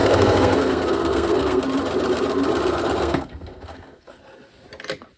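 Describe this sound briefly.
Bernina sewing machine running steadily as it stitches a seam through cotton fabric and elastic.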